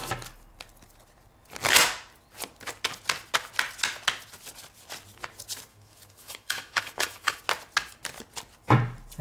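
A tarot deck being shuffled by hand: a quick, uneven run of soft card clicks and slaps, with one louder burst of noise about one and a half seconds in.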